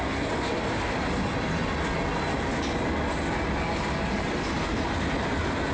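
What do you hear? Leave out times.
Freight train of covered hopper cars rolling past at close range: a steady, loud rumble of steel wheels on rail, with a few scattered clicks as the wheels cross rail joints.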